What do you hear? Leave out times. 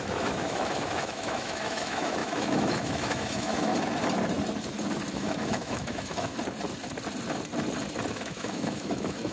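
Small-engine motorized railcart rolling along the rails, engine and wheel noise running steadily.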